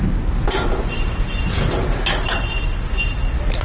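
Sharp metallic clicks and rattles, about five over a few seconds, from the steel-mesh dog cage's small feeding hatch and its latch being worked.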